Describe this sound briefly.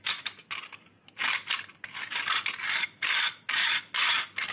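Metal sev press being put together and screwed tight, its perforated disc and threaded cap making a quick series of metallic scrapes and clinks.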